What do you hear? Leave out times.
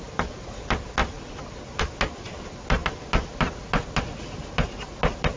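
Chalk tapping and scratching on a chalkboard as Korean characters are written by hand.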